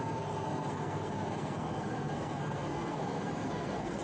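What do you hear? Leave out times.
Toyama Chihō Railway 10030-series electric train standing at a platform.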